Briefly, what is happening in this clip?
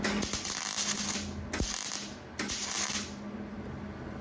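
Wire-feed welder crackling and sizzling in four short bursts as it tack-welds thin, old sheet steel on a car hood. The metal holds without blowing through.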